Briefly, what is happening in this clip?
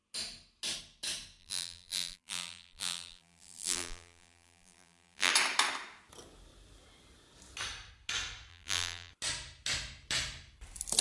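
Rasping scrape and rub strokes on a rusty knife and its wooden handle.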